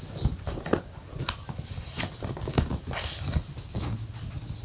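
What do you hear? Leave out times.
Sheets of paper being folded and creased by hand: faint, irregular rustles and crinkles with soft clicks and taps scattered throughout.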